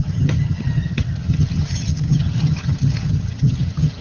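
A hand squeezing and mixing a wet chilli-and-egg masala paste in a steel bowl: irregular soft squelches and low thumps, with a few brief clicks.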